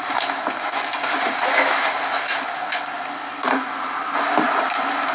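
Handling noise on the camera microphone: a hand moving against the camera makes scattered sharp clicks and knocks over a steady hiss.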